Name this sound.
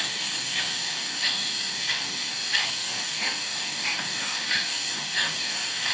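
model train sound decoder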